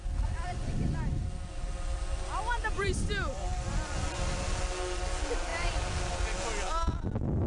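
Children's voices talking and calling out close to the camera, over wind rumbling on the microphone, with a steady hum underneath in the middle of the stretch.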